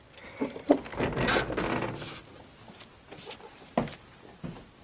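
Handling and rustling as tools are picked up off a wooden bench, then footsteps, with a knock about four seconds in as a boot lands on the shed's wooden doorstep.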